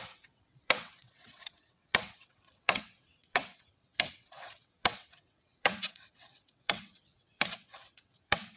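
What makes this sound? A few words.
machete chopping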